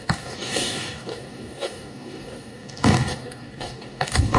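Takeout food containers and utensils being handled and set down. There is a click early on and a brief rustle, then a few knocks about two and a half seconds in and a louder cluster of thumps near the end.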